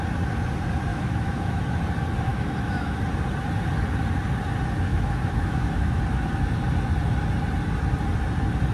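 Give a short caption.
Steady drone inside the main cabin of a Boeing 757-200: engine and airflow noise, deep and even, with a few constant hums above it.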